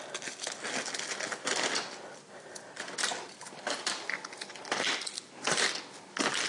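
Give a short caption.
Plastic zip-top bag crinkling in short, irregular bursts as handmade ornaments are put into it.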